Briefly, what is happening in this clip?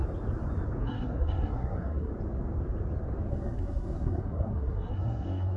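Outdoor ambience: a steady low rumble with small birds chirping here and there at high pitch.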